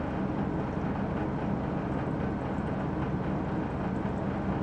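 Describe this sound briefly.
The Detroit Diesel Series 50 engine of a 2001 Gillig Phantom transit bus running.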